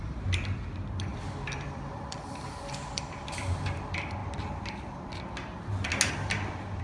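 Small metallic clicks and taps as a metal rod, washer and plastic bushing are worked into place on a wire shopping cart frame, with a louder cluster of clicks about six seconds in.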